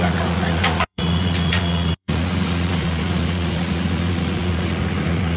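Loud, steady low mechanical hum of a restaurant kitchen, like an exhaust fan or gas burner at the griddle, with voices talking underneath. It cuts out briefly three times, near the start, after about a second and a half, and about two and a half seconds in.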